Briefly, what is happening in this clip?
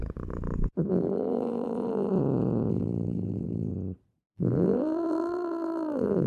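A series of animal calls. Two long, deep calls rise and fall in pitch.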